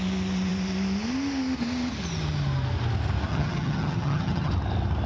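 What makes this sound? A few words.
diesel truck engine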